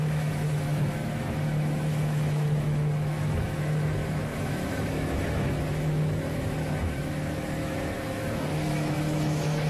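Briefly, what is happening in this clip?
Yamaha 115 outboard motor running steadily at cruising speed, a loud, even engine hum over the rush of water and spray.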